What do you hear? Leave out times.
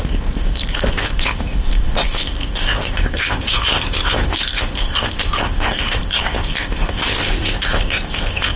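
Close-miked eating sounds: wet chewing and biting of sea snail meat, with many small irregular clicks and crackles.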